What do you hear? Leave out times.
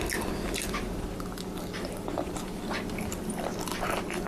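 Close-miked chewing and biting of chicken momos, with many short wet clicks and mouth smacks throughout, over a faint steady hum.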